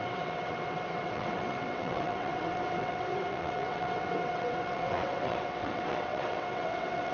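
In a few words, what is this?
subway train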